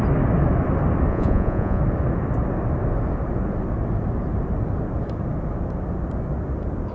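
Boeing 747 four-engine jet noise, a deep rumbling roar fading steadily as the aircraft climbs away after takeoff. The noise drops suddenly about six and a half seconds in, leaving faint bird chirps.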